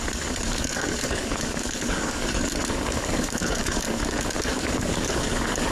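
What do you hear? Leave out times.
Trek Fuel EX 7 mountain bike riding over a rough, rocky trail, heard from a camera mounted on the rider: a steady low wind rumble over the microphone, with the tyres on rock and dirt and rapid clattering and rattling from the bike.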